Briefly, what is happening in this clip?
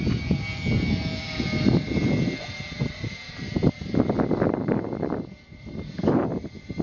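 Radio-controlled scale CV-22 Osprey tiltrotor model in flight: its motors and rotors make a steady high whine that holds nearly one pitch, drifting slightly as the model passes, over an uneven low rumble.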